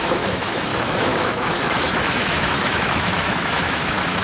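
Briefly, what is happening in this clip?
Wind buffeting a phone's microphone: a steady rushing noise, heaviest in the low end.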